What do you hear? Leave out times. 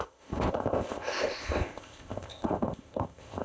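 Handling noise as someone climbs into a car.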